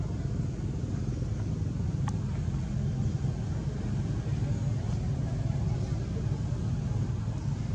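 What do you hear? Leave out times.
People talking in the background over a steady low rumble.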